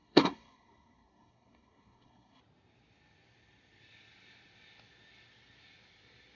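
A single sharp, loud knock of wooden beehive equipment being set down or bumped together, about a third of a second in. From about halfway on, a faint rubbing sound as the wooden hive box is worked into place on the box below.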